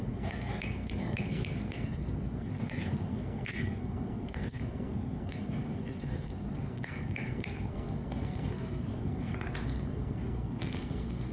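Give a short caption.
Shih Tzu puppy chewing and gnawing: a long, irregular run of small sharp clicks and crackles from its teeth and mouth.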